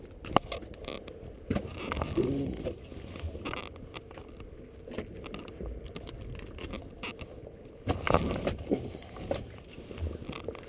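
Irregular knocks, clicks and water noise of a gillnet being worked over the side of a small boat as sockeye salmon are picked from it, muffled by a waterproof camera case, with a louder burst of noise about eight and a half seconds in.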